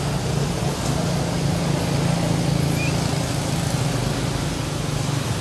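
A steady low motor hum with no breaks.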